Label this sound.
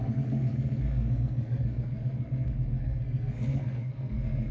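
car engine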